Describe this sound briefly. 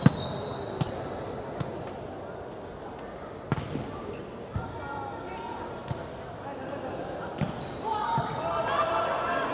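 Indoor volleyball rally in a large arena: the ball struck again and again by hands in sharp slaps.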